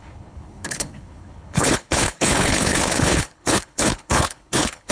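Impact wrench hammering at the front axle nut of a Subaru Legacy hub to loosen it. A brief burst comes about half a second in, then two short bursts, a run of about a second, and five short bursts in quick succession.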